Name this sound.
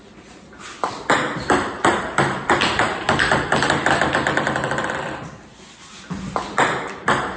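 table tennis ball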